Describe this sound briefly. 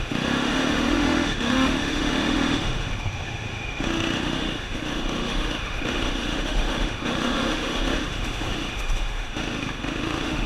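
Dirt bike engine running under throttle over rough single-track.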